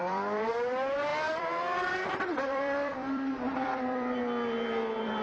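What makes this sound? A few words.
motorcycle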